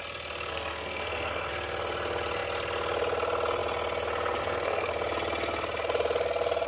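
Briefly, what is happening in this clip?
Scroll saw running, its reciprocating blade cutting out letters in quarter-inch stock; the level rises and falls as the piece is fed and turned.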